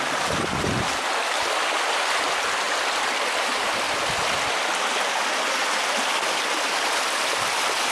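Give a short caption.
Small mountain stream babbling over rocks, a steady rushing of water, with a few dull low thumps here and there.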